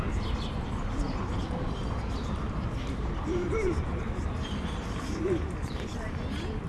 Ohlauer Str., Kreuzberg, Berlin - protests for refugees
ongoing protests and support for refugees in a nearby school. street ambience without cars, instead people are sitting around talking.
(log of the aporee stream, ifon4/tascam ixj2, primo em172)
Berlin, Germany, 29 June